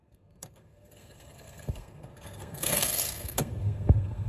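Nippon Signal push-button ticket vending machine issuing a ticket and paying out change. Its mechanism whirs and clicks, with coins clattering loudest about two and a half seconds in, then a low hum and a few more sharp clicks.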